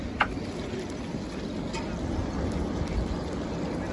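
Steady low rumbling noise of wind buffeting the microphone, with a few sharp cracks from an advancing a'a lava flow, the clearest about half a second in and another about two seconds in.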